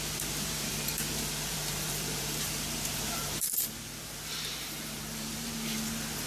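Small steel parts clinking: a couple of light ticks early on, then a quick cluster of bright metallic clinks just before the middle as a hex key and a small turned part are handled at a lathe chuck, over a steady low hum.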